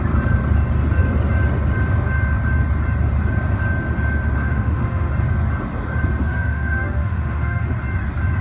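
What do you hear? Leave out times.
Freight train of covered hopper cars rolling past: a steady low rumble of steel wheels on rail, with rapid clicking as the wheels cross rail joints.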